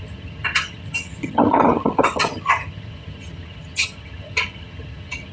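Hand tools clinking and rattling on the pipe fittings of a split air-conditioner's outdoor unit. A burst of sharp metal clicks and clatter comes about a second in, followed by a few single clicks.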